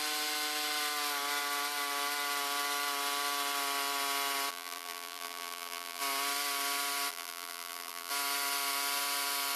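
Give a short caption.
Bandsaw mill sawing through a hardwood burl log: the mill's motor and blade run under load with a steady whine.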